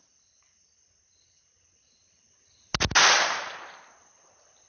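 A single pistol shot about three seconds in, its sharp report followed by a ringing tail that dies away over about a second.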